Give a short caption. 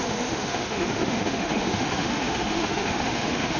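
Homemade engine-driven circular sawbench running steadily while its large blade rips a teak log into planks. A higher cutting hiss strengthens and eases several times over the engine's steady running.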